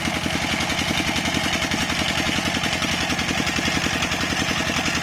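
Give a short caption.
A stationary engine running steadily at an even, fast beat, driving a tube-well pump, with water gushing from the outlet pipe and splashing into the pool.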